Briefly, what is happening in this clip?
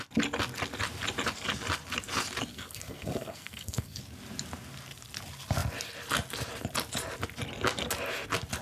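Close-miked mouth sounds of eating spicy napa cabbage kimchi with white rice: wet chewing and crunching in quick, dense clicks, with slurping sips of bean sprout soup from a glass bowl.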